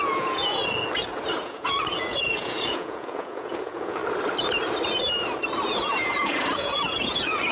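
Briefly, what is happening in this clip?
A flock of gulls calling, many short falling squeals overlapping one another over a steady wash of surf.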